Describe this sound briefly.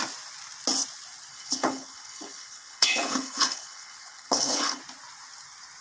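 Perforated steel spatula scraping and clinking against a steel kadai as cooked rice is stirred into soya chunk masala, over a light frying sizzle.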